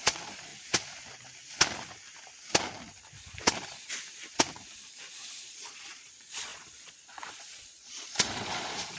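Bundles of harvested rice stalks beaten by hand against a hard surface to thresh out the grain: a run of sharp slaps, a little more than one a second, for about five seconds, then softer knocks, then slapping again near the end.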